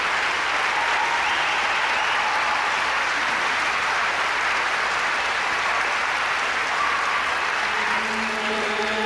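Theatre audience applauding steadily. About eight seconds in, a steady pitched note comes in over the clapping.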